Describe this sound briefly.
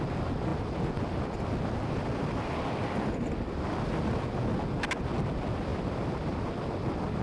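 Skeleton sled running at speed down an iced track, heard from a camera taped to the slider's helmet: a loud, steady rush of wind on the microphone over the rumble of the sled's steel runners on the ice.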